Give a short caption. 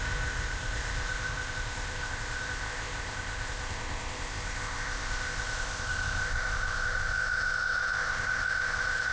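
Steady hiss with a faint wavering high whine: the noise of a damaged stretch of videotape, whose picture is broken up at the same time.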